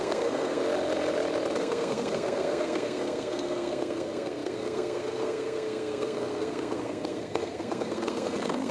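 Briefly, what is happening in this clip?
Husqvarna WR250 two-stroke enduro motorcycle engine running under the rider, revving up and down repeatedly as the bike is ridden along a dirt trail.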